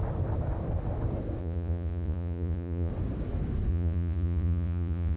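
Wind buffeting the microphone of a camera on a moving electric unicycle, a steady low rumble, with road traffic behind it. A faint whine comes in near the end.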